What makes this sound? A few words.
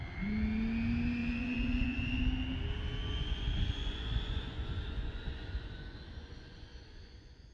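jet engine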